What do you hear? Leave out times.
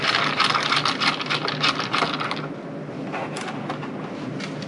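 A small screwdriver clicking and scraping as it backs tiny screws out of a Dell Inspiron 15 3000 laptop's chassis.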